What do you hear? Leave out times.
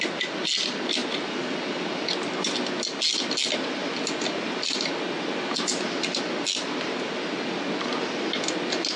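Irregular metallic clicks and ticks of an 8 mm driver tool working on valve cover bolts on a small engine, as the bolts are run in and tightened, over a steady low hum.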